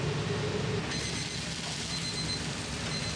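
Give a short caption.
Gyoza frying in a hot pan over a steady kitchen hum.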